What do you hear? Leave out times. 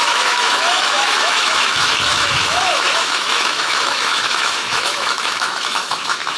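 Large audience laughing and applauding.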